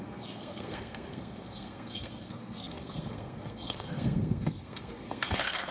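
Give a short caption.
Steel rapier blades knocking and clashing, with footwork on cobblestones as small scattered clicks.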